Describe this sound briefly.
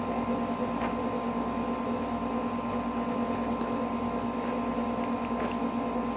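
Steady electrical hum with several fixed tones.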